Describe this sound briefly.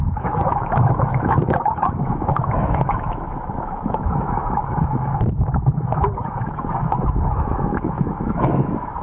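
Muffled underwater water noise, rushing and gurgling as a freediver swims while holding a struggling speared wolf fish, with scattered small clicks and knocks throughout.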